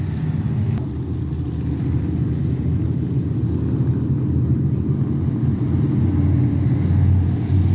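Engines of several dirt-track stock cars running as the field circles the track, a steady low rumble that grows louder near the end as cars come past.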